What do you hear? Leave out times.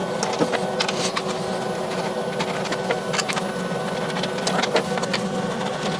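Screws being backed out of an MDF CNC waste board with a hex key: scattered metal clicks and taps of the key and the screws, over a steady machine hum.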